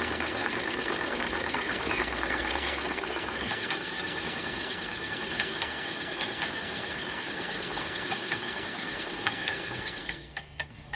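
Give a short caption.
Model twin-cylinder marine steam engines running on live steam.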